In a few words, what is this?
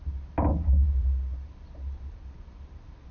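boat deck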